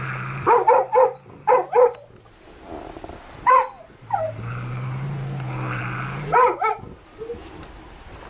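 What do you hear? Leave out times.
A dog barking.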